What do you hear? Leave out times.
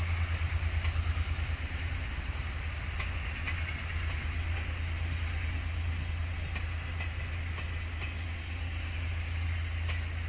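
Taiwan Railways Chu-Kuang passenger train rolling slowly past: a steady low hum and wheel-on-rail rumble.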